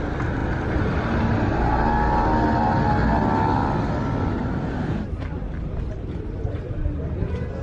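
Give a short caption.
Street traffic with people's voices in the background.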